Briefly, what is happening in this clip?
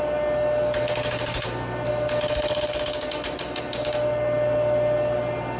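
Cordless impact wrench hammering in short bursts as it runs a nut down on a pipe flange bolt.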